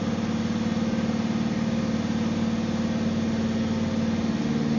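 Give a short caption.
Berlin S-Bahn electric train running, a steady hum with several held tones that shift slightly a few times.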